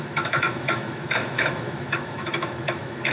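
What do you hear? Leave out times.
Hand clapping in short rhythmic patterns: groups of sharp, fairly faint claps.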